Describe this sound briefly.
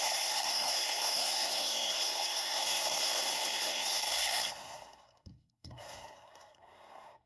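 A Carrera slot car's motor spins its plastic rear wheel while a hand-held tool is pressed against it, giving a loud, grinding scrape whose pitch wavers under the load as the wheel is machined true and its dimples are cut away.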